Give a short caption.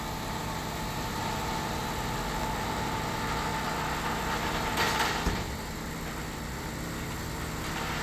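Steady engine-like hum on a roofing job site.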